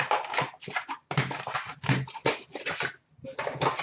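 Hands handling a cardboard hockey card box and its wrapped card packs: irregular rustles, scrapes and light taps, with a short pause near three seconds in.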